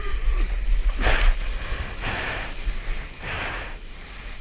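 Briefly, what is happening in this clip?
Water splashing and sloshing against a waterproof action camera as a surfer paddles a soft-top surfboard through choppy water and whitewash.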